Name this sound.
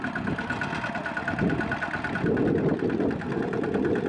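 tractor engine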